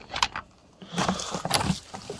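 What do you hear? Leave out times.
Dry leaf litter and undergrowth rustling and crackling underfoot and under hand.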